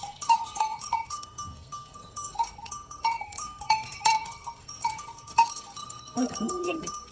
Duruelo de la Sierra, Soria, Spain - Castroviejo
Paisagem sonora de Castroviejo em Duruelo de la Sierra. Mapa Sonoro do Rio Douro. Castoviejo in Duruelo de La Sierra, Soria, Spain. Douro River Sound Map.
10 May 2013